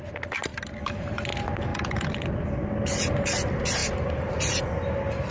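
Aerosol can of rust reformer spraying in about four short hisses, starting about halfway through.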